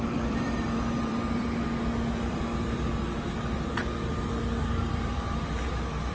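Diesel engine of a parked fire truck idling with a steady low rumble and hum. One short click about three and a half seconds in.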